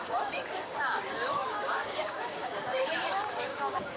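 Chatter of several people talking at once, their voices overlapping with no clear words.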